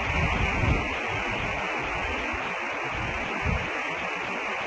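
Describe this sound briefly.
Steady static-like hiss from an outdoor nest camera's audio feed, with uneven low rumbles underneath; no eagle calls.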